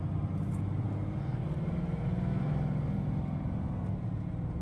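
1994 Dodge Ram's 12-valve 5.9 L Cummins turbo diesel pulling under heavy throttle from about 1750 rpm, heard from inside the cab, its note climbing over the first couple of seconds and then holding. Boost builds slowly: the turbo lag that the owner thinks is tied to the fuel stop plate and the AFC setting.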